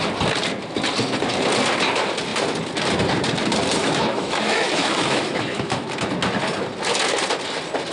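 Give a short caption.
Spiked compaction roller of a Bergmann Roll-Packer rolling over bulky waste in an open steel container, crushing a leather sofa and other furniture.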